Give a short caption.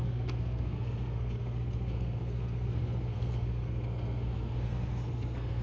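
A Detroit Diesel engine in a 1980 Silver Eagle bus idling steadily: a deep, even drone that slowly grows a little quieter.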